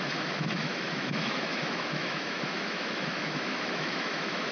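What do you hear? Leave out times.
Steady rush of a rocky creek.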